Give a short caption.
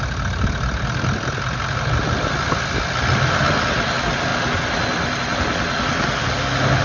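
Toyota LandCruiser 70-series ute's 4.5-litre 1VD-FTV V8 turbo diesel idling steadily.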